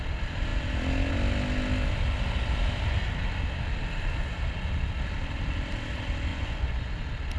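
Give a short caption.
Yamaha dirt bike engine running under way on a dirt trail, heard from the rider's seat.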